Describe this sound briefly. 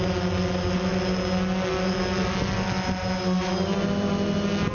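DJI Phantom quadcopter's four electric motors and propellers whirring steadily in flight, heard through the camera on the drone itself.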